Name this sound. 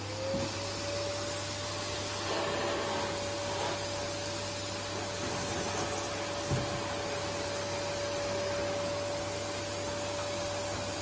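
vacuum cleaner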